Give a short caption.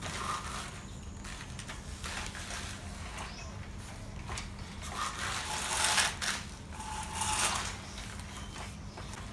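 Dry sand scraping and pattering in irregular bursts as a toy excavator's plastic bucket digs into it and dumps it.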